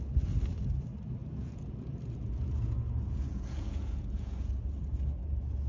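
Steady low rumble of a car running nearby, with a plastic takeout bag and an insulated delivery bag rustling as they are handled and packed.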